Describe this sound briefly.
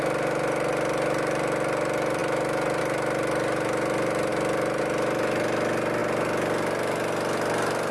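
Engine of a small wooden passenger boat running steadily while the boat is under way, heard from aboard, a constant even drone.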